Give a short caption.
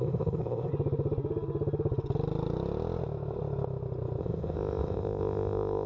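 Small dirt bike's engine running as it is ridden over a gravel road.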